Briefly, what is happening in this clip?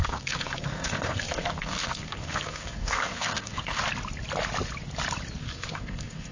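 Hands scooping and groping in a shallow muddy puddle: small irregular splashes, sloshes and sucks of mud and water. A thin high whine comes and goes in the background.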